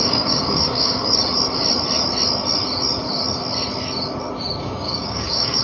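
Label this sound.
cricket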